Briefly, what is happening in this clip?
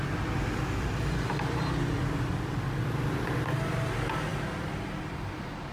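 Steady low hum with three light plastic clicks, as a white plastic diffuser frame is lifted off a Radion XR15 LED aquarium light and set back on it.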